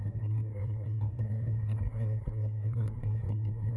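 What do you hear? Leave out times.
Loud, steady low rumble of wind buffeting and road vibration picked up by a handlebar-mounted GoPro Hero 2 in its waterproof housing as the bicycle rolls over wet pavement.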